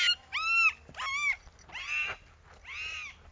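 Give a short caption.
A dog yelping.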